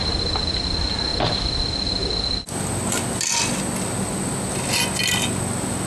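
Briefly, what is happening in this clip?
A homemade PVC pipe recurve bow with a paracord string is shot.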